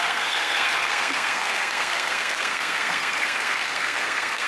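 Large audience applauding steadily in a standing ovation.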